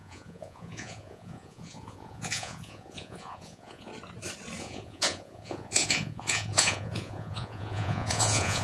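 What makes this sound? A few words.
spoon on plate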